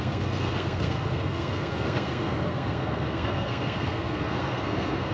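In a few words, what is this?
aircraft engine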